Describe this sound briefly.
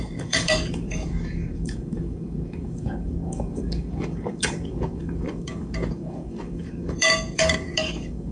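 Metal spoon clinking against a white bowl.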